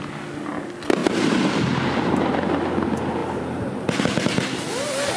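A 25-shot consumer firework cake firing shots. There are sharp launch reports about half a second in and about three and a half seconds in, each followed by dense crackling. Near the end come rising whistles of its howl effect.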